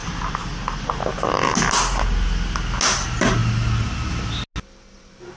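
Clicks and knocks of a stainless-steel tiffin box and a plastic snack box being handled and stacked, with a few sharp taps about one and a half and about three seconds in. The handling noise stops suddenly about four and a half seconds in.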